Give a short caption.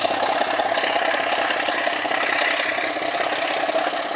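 Passenger train passing: double-deck coaches rolling by on the rails, with the running of the class 749 diesel locomotive hauling them.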